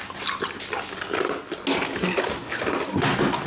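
A boy's breath and mouth sounds: irregular sharp breaths, gasps and small mouth clicks, loudest about one and a half seconds in and again near the end, as he reacts to a burning mouth from ghost chili pepper and hot sauce.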